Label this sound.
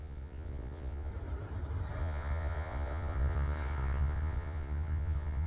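jet engine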